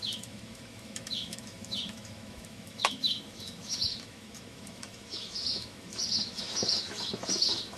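Small birds chirping: short, high, downward-sliding chirps, spaced out at first and coming almost without a break in the second half. Beneath them is a low steady rumble, and there is one sharp crack about two and a half seconds in.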